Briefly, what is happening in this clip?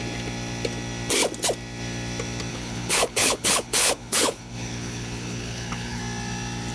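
Power ratchet running the mounting bolts of a new mower-deck mandrel assembly in short bursts.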